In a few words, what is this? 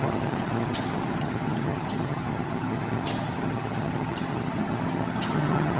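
ticking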